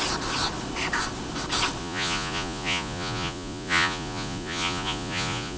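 Marker writing on a paper flip-chart pad: a series of short, faint, scratchy strokes as a word is written.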